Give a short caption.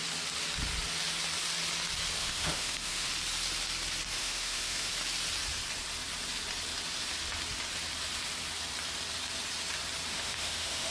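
Thick-cut bacon strips sizzling on a hot cast iron flat top griddle.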